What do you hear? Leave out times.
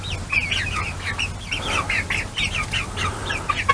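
Young chickens peeping and clucking softly, a steady stream of many short high calls, with a few faint knocks in between.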